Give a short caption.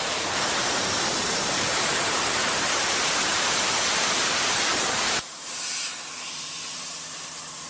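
CNC plasma cutter's torch cutting steel plate.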